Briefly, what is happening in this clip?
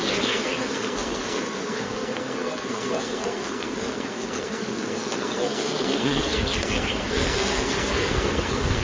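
Carniolan honeybees humming steadily over the exposed frames of an opened hive, a continuous buzz of many bees with a few single bees gliding past close by.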